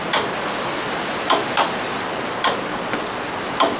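Snap switch of a LUX CH-400 thermostat clicking as the temperature selector is moved across the set point, switching the system on and off. Five sharp clicks, about one a second, two of them close together near the middle.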